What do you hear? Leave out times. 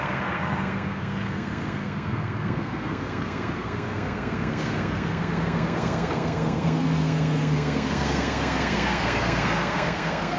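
Road traffic passing: motor-vehicle engine drone and tyre noise that swell and fade as vehicles go by.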